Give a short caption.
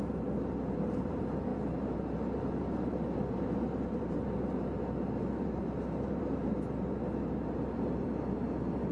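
Airbus A320 cabin noise in flight: a steady rush of airflow and engine drone, with a constant hum running through it.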